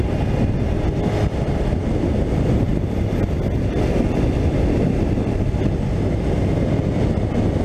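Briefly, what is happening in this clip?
Suzuki GSX1400's inline-four engine running steadily as the motorcycle rides along at road speed, under heavy wind rush on the microphone.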